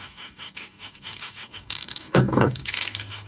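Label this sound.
spray paint can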